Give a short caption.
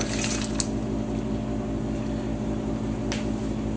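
Steady mechanical hum of several constant low tones over a pan of shrimp simmering in a bubbling red pepper sauce, with a few scattered soft pops and crackles.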